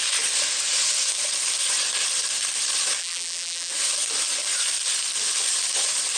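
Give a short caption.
Chicken pieces, sliced green bell pepper and grated carrot sizzling steadily in hot oil in a non-stick pan while being stir-fried with a spatula. Occasional light taps and scrapes of the spatula against the pan.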